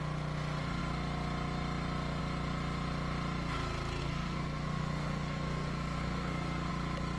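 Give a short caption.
Small gasoline engine of a 27-ton log splitter running steadily. Its note shifts several times as the splitter works.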